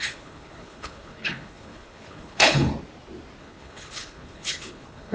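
Light, scattered clicks and snips as a small kitchen knife cuts a fresh strawberry held in the hand, with one louder knock about two and a half seconds in.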